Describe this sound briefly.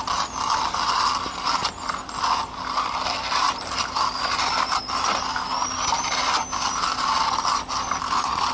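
2-inch quad videotape being wound slowly by hand from one reel to another, giving continuous crackling and creaking with many small clicks and thin, high squeaks. The tape is water-damaged and moldy.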